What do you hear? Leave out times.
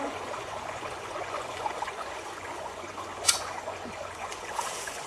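Shallow rocky stream running steadily.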